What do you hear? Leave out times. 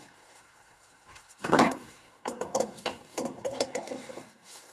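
Metal clinks and knocks of an adjustable wrench on a boiler pressure gauge and its fitting as the gauge is threaded in and tightened.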